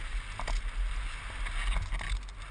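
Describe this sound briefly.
Mountain bike riding fast down a dirt and gravel trail, heard from a helmet camera: a steady rush of wind and tyre noise with a low rumble, and sharp knocks and rattles as the bike hits bumps.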